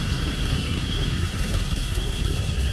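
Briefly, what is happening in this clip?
Steady low rumble of vehicle traffic, with a steady high-pitched whine over it.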